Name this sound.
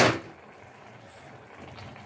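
tin can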